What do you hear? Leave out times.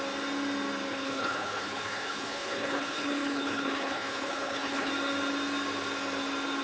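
Hoover Concept One upright vacuum cleaner running on a rug, a steady motor hum and whine that wavers slightly as it is pushed back and forth.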